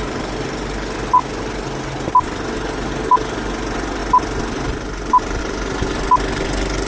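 Old film-leader countdown: short beeps about once a second, six at one pitch and a seventh noticeably higher, over the steady clatter of a running film projector.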